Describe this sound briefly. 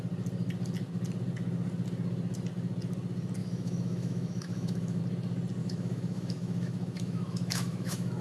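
Close-up chewing and small mouth clicks of a person eating by hand, over a steady low hum.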